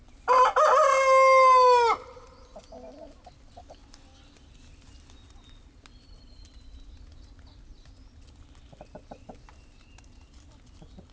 Netzow, Templin, Deutschland - hen-coop, roosters
village Netzow, hen-coop, impressive big roosters carking
(Sony PCM D50, Primo EM172)
Templin, Germany, 18 December 2016